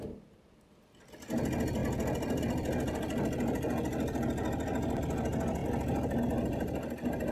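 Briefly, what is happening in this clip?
Tajima multi-head embroidery machine stitching, a fast, even needle chatter.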